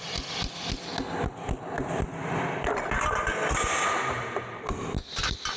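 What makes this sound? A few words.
hammer and chisel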